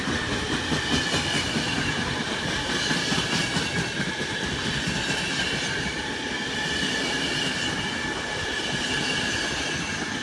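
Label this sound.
passing train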